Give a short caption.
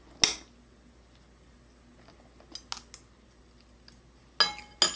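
A person chewing and crunching fried beef wrapped in fresh lettuce.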